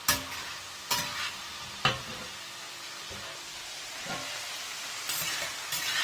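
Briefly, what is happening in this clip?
Minced meat sizzling as it fries in a frying pan, with a spatula scraping and knocking against the pan as it is stirred.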